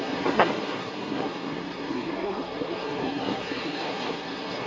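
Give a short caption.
City street noise from a steady stream of traffic.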